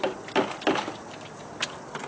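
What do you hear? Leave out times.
Thick muddy slurry of finely ground ore slimes scooped up in a small container and poured back into plastic buckets, splashing and gurgling in several separate pours, as the slimes are thinned with water so they flow like a liquid.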